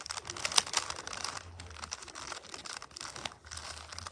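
Plastic 3x3 speed cube being turned quickly through an algorithm: a rapid, irregular run of light clicks and clacks as the layers snap round.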